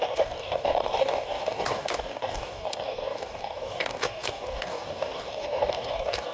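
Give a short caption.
Light radio static from a vintage AM/FM portable cassette-recorder radio.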